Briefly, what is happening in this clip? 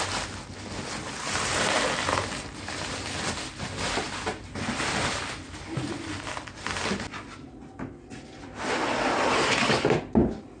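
Plastic mailer bag and bubble wrap crinkling, rustling and tearing as a parcel is cut open with scissors and unwrapped by hand, in irregular bursts.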